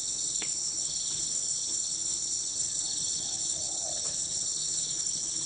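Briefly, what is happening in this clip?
Night rainforest insect chorus: a steady, dense high-pitched trilling from many insects.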